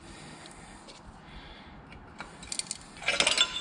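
A screwdriver prying at the riveted baffle end plate of a motorcycle silencer: faint scraping, then a quick run of metallic clinks and rattles a little after three seconds in as the plate comes free of the silencer end.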